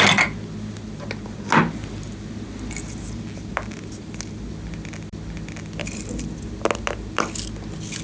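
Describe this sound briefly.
Scattered clicks, taps and short rustles of plastic sequin confetti being sprinkled onto slime in a clear plastic box, and of small plastic containers being handled.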